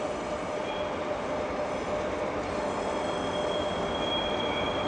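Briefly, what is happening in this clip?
DB class 103 electric locomotive and its train rolling slowly over the station approach points, a steady rumble growing louder as it comes closer. Its wheels squeal on the curves in high, drawn-out tones that come and go.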